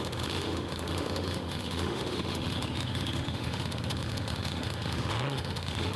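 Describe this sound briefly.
Formula Offroad competition buggy's V8 engine revving hard, its pitch climbing and dropping over and over under heavy throttle.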